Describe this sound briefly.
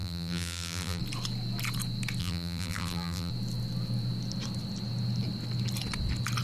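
A person eating rice with beef rendang and squid by hand, close to the microphone: irregular wet chewing smacks and mouth clicks.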